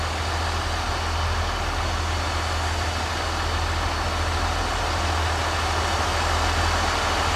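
Shinkansen track maintenance vehicle's engine running steadily in a low, even drone, with an even hiss over it.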